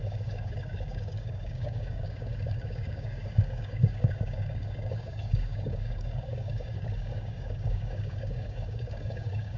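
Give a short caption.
Steady bubbling and rushing of water from a fish tank's bubbling inlet pipe, heard from under the water.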